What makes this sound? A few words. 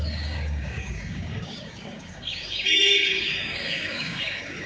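bird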